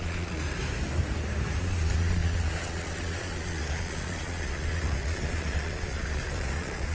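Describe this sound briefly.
Wind rumbling on the microphone over a steady wash of splashing water from small fountain jets in a pond.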